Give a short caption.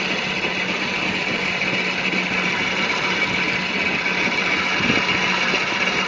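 Cushman three-wheeled stand-up vehicle driven flat out: a steady mechanical drone with a high whine over a low hum.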